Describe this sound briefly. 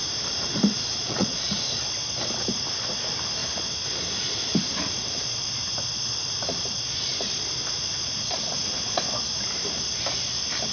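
Steady chorus of crickets and other insects.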